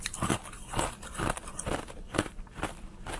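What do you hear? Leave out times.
Close-up biting and chewing of hard frozen, blue-coloured ice.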